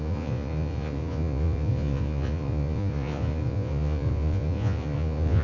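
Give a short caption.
Hoovermatic twin tub washing machine running a wash: the motor hums steadily while the pulsator churns and sloshes the soapy water and clothes in the tub.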